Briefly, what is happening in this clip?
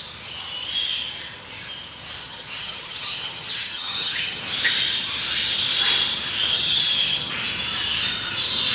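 Pigs in a farrowing barn.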